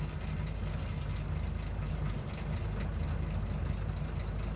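Small narrow-gauge diesel locomotive's engine running at a steady low drone, heard from on board as it travels slowly along the track.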